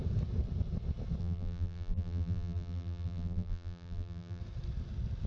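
Wind buffeting the microphone on a moving bicycle: a loud, gusty low rumble.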